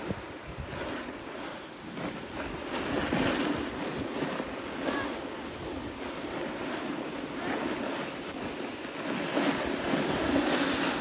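Steady rushing hiss and scrape of sliding down a packed snow slope, with wind buffeting the microphone.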